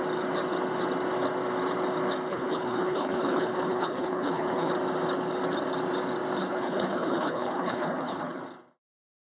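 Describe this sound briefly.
Lead chain (lead core rope) machine running: a steady mechanical hum with a light, fast ticking.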